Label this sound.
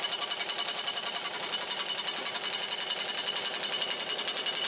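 impact wrench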